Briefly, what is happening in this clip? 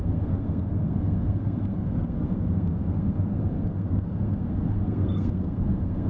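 Steady road and engine noise inside a moving car's cabin at highway speed: a constant low rumble that does not change.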